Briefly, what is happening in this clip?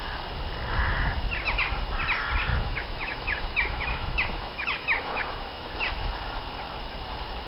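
Birds calling again and again, many short calls, over a low rumble that comes and goes.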